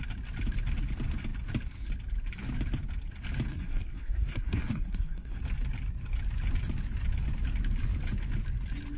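Cabin noise of a pickup truck driving over a rough, rutted desert dirt track: a steady low rumble of tyres and engine with constant rattling and knocking as the vehicle shakes on the bumps.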